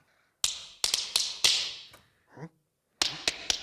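Tap shoes clicking on a hard floor in a tap dance: a quick run of sharp clicks starting about half a second in, then a second run after about three seconds.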